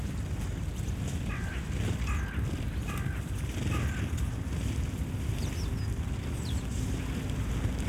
dozens of sparrows fluttering on fence, in the bushes, around birdseed, at one of the many little sanctuaries at tempelhof